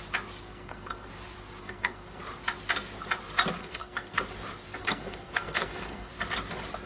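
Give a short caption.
Irregular light metallic clicks and ticks from a metal lathe's chuck and headstock as the chuck is turned by hand, over a faint steady hum.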